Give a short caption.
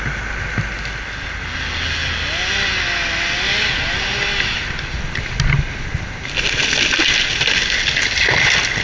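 Footsteps crunching and scraping in snow, coming in three short bunches over a steady hiss.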